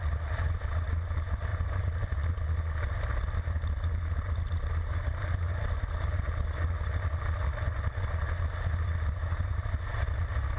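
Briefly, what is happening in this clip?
Steady loud rumble of wind buffeting a handlebar-mounted action camera's microphone on a road bike descending at high speed, with tyre hiss on the asphalt underneath.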